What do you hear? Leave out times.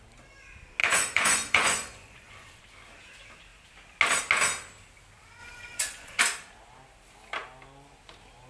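A knife struck against the tops of tin cans of milk to punch them open: about a dozen sharp metallic knocks at irregular intervals, some in quick runs of two or three.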